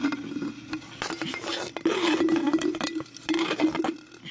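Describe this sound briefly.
A glass container clinking, knocking and scraping on a wooden tabletop as it is moved aside.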